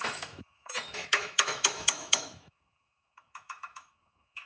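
Rapid metal-on-metal hammer taps on an old air compressor's cast-iron cylinder block, about four a second, knocking the rusted block loose from the crankcase. A few lighter clicks follow near the end.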